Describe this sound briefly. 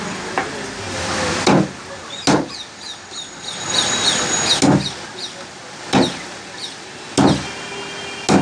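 A cleaver chopping chicken into small pieces on a wooden stump block.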